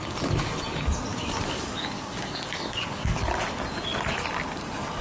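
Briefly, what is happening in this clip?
A few soft knocks and rustles as a cat shifts and settles on tatami, with light tinkles from the bell on its collar.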